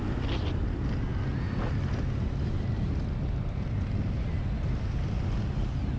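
Wind rushing and buffeting on the microphone of a moving motorcycle, a steady heavy low rumble with the ride's road noise beneath it.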